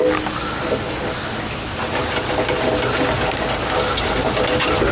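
Light, irregular ticking and scraping of a wire coat hanger being worked back and forth through a Miata's rubber soft-top drain tube to root out packed dirt, getting busier from about two seconds in.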